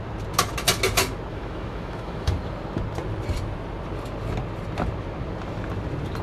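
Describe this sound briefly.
GeForce RTX graphics card being handled and fitted into a PC case.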